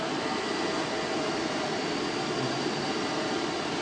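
Steady machine noise from a DCZ70 flatbed oscillating-knife cutting table running, an even rushing hum with no breaks.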